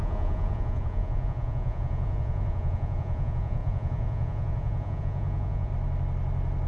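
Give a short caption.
Single-engine light aircraft's piston engine idling steadily, heard from inside the cockpit.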